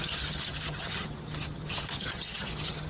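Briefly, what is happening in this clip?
Paper rustling and scraping in short, irregular strokes as a card tag is slid into a snug paper pocket of a junk journal, with a steady low hum underneath.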